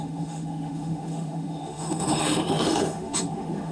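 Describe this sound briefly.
Large tailor's shears cutting through folded layers of fabric.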